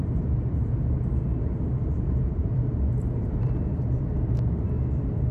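Steady roar of an airliner's turbofan engine and rushing air heard inside the passenger cabin, with a low hum underneath, as the plane descends on approach to land.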